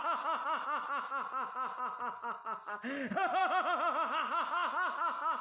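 A recorded, Ravan-style villain's laugh played by a gadget when its button is pressed: a long run of even 'ha-ha-ha' pulses, about six a second, with a new phrase starting about three seconds in.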